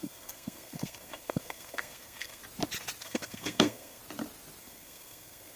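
Small clear plastic product case being handled and opened: a string of light plastic clicks and taps as the lid comes off and a USB dongle in a clear plastic shell is lifted out, loudest about three and a half seconds in. The clicks stop about four and a half seconds in.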